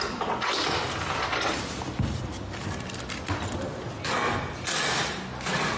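Rummaging in a cardboard box of parts: cardboard and packaging rustling and scraping in irregular swishes, with a sharp click and a soft knock among them.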